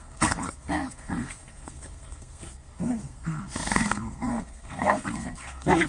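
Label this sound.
dog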